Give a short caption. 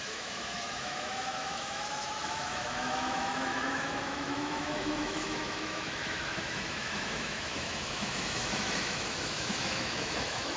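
Nishitetsu 6050 series and 7000 series electric commuter train pulling out and accelerating, its traction motors giving a whine of several tones that climbs steadily in pitch, over the rumble of wheels on rail that grows louder as it picks up speed.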